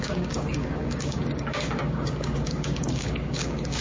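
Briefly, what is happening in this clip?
Child's scissors snipping and a plastic-foil blind-bag wrapper crinkling as it is cut and pulled open by hand: scattered small clicks and rustles, with a few louder sharp snaps, over a steady low hum.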